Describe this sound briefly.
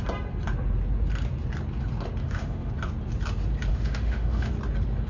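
Raccoons crunching dry plant-based kibble: a quick, irregular crackle of bites and chewing over a low steady rumble.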